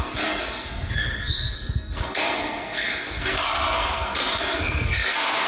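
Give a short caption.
Squash doubles rally heard through a television.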